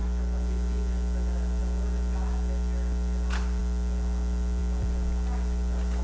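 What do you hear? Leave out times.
Steady electrical mains hum, a constant low drone with overtones, on the sound system's recording. Faint, indistinct voices sit underneath it.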